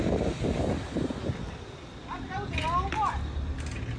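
Low, uneven rumble of wind and street noise on a phone microphone while riding a bicycle, with a faint voice briefly about two seconds in.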